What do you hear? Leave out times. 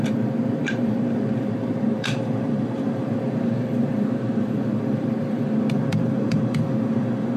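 Steady machine hum with a faint held whine from a powered Haas TM-1 CNC mill.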